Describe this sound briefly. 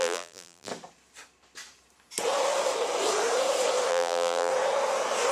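Handheld gas torch with a yellow fuel cylinder burning, its flame hissing loudly and steadily with a steady tone as it is played over a fresh epoxy resin pour to pop surface bubbles.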